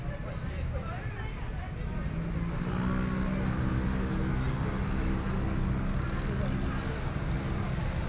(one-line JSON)
{"title": "新興區玉衡里, Kaohsiung City - Sitting on the roadside", "date": "2014-05-15 19:59:00", "description": "Sitting on the roadside, in the Shopping district, Traffic Sound", "latitude": "22.62", "longitude": "120.30", "altitude": "8", "timezone": "Asia/Taipei"}